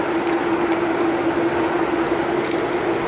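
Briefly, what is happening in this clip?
Close-mic eating sounds: chewing, and fingers mixing rice and curry on a steel plate, heard as scattered small wet clicks and squishes over a steady hum.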